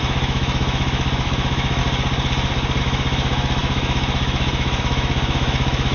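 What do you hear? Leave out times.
Gas engine of a Woodland Mills HM126 portable bandsaw mill running steadily as the saw head travels along a Douglas fir log, the band blade cutting.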